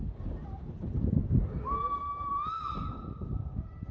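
Steam locomotive's whistle blowing one held note for just over a second, starting about halfway through and bending slightly upward near its end, over the rumble and clatter of the carriage running on the rails.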